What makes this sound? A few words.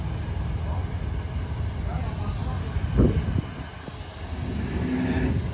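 rumble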